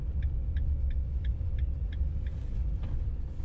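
Peugeot Boxer camper van's turn indicator ticking evenly, about three clicks a second, over the low rumble of the engine and road inside the cab. The ticking stops about two and a half seconds in, as the van turns in to park.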